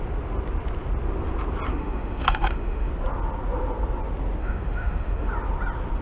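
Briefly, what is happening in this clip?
A bird calling.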